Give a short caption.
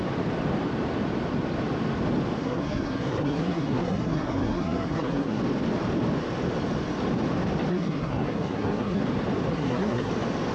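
Steady driving rumble of a Chevrolet Colorado ZR2 AEV Bison pickup moving along a sandy dirt track: tyre and wind noise.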